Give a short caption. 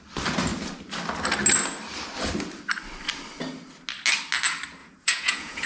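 Metal tools clinking and knocking together as chrome tap sockets are handled and picked out of a tool bag: a string of short, sharp clicks and clacks with brief pauses.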